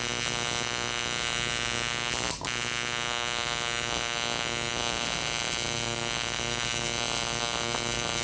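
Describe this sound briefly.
An electric tattoo machine buzzes steadily as the needle works into the skin of a forearm.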